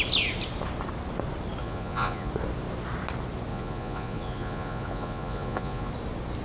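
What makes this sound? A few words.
songbird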